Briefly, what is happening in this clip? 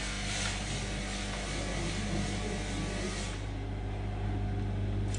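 A mallet tapping on the metal frame and nozzle brackets of a bottle-filling machine as they are set into place.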